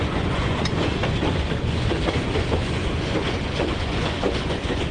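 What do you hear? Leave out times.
Freight train of covered hopper cars rolling steadily past: a continuous heavy rumble with the clickety-clack of wheels over rail joints and many sharp metallic clicks.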